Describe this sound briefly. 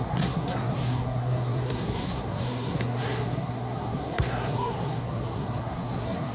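A volleyball being struck by hands and forearms in a sand volleyball rally: scattered sharp smacks.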